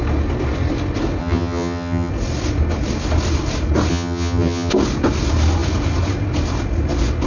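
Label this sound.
paint pad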